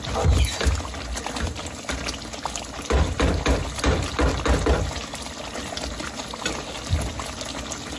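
Thick curry sauce simmering and sizzling in a saucepan on low gas, the oil separating to the surface, the sign that the dish is done. A kitchen utensil knocks against the pan a few times about half a second in, then about seven quick sharp taps come between about two and a half and four and a half seconds in.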